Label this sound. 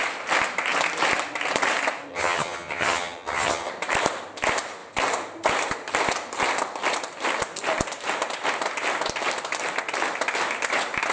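applause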